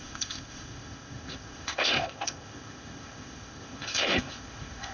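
Small plastic remote-control parts and metal battery springs being handled and set down on a table: a few light clicks and two louder short clatters, about two seconds in and again after four seconds.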